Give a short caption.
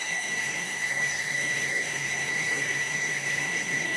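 CNC wood lathe turning a wooden spindle: a steady, high-pitched machine whine over a lower hum and the hiss of cutting, with the whine dipping briefly several times.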